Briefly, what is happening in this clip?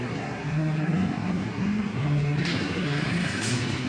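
Steady roar of a gas-fired glass furnace (glory hole) in a glassblowing studio, with people's voices in the background.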